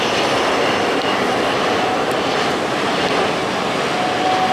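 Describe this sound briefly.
Airbus A380 on landing approach: the steady rushing noise of its four jet engines as the airliner passes low with gear down.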